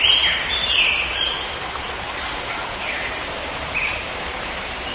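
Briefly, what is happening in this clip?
Birds chirping and singing, many short whistled notes over a steady hiss of outdoor background noise.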